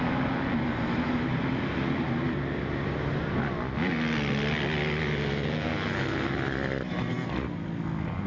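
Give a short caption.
Several racing ATV engines revving up and down as the quads run the track, loud and continuous.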